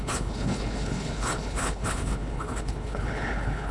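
Pencil scratching on sketchbook paper in short, quick strokes as a drawn line is darkened freehand. There are two strokes at the start and a few more about one and a half seconds in.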